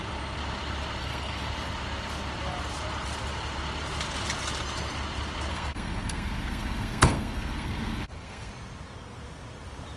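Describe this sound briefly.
Work vehicles (Ford pickups, an SUV and a utility-body truck) pulling away one after another, engines running with tyre noise swelling as each passes. Before that, a steady low engine rumble.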